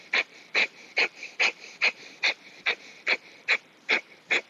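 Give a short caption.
Breath of fire.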